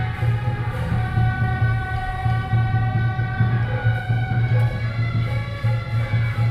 Yancheng, Kaohsiung - Traditional temple festivals
Traditional temple festivals, Firework, Local traditional performing groups, Sony PCM D50 + Soundman OKM II
高雄市 (Kaohsiung City), 中華民國, April 2013